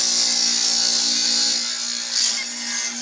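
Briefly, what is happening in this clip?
Kobalt wet tile saw cutting a firebrick.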